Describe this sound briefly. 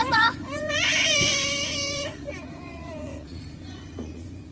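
Young children's high-pitched voices squealing and calling out while playing.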